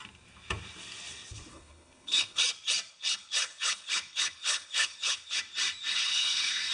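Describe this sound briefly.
Cordless drill driving a tap to cut threads in an aluminum bar.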